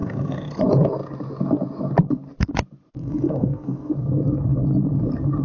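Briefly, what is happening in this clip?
Bicycle riding over a rough dirt trail, picked up on a handlebar-mounted camera.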